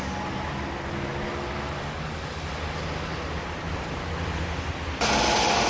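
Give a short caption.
A Duewag tram approaching on curved track: a steady low hum with faint whining tones that drift in pitch.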